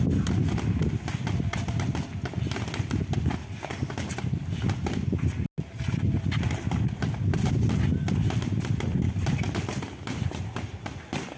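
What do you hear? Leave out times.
Many light, irregular thuds of boxing gloves striking gloves and arms, mixed with shoes shuffling and stepping on paving stones, as pairs of boxers trade punches and counter-punches.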